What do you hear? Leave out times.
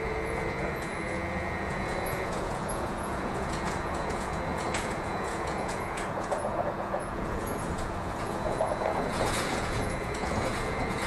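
Trolleybus running noise from inside the vehicle.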